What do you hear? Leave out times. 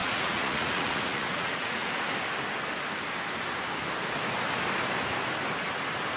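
Steady rushing noise of a motorboat under way.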